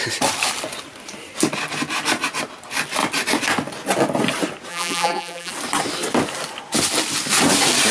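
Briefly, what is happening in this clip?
Unpacking noise.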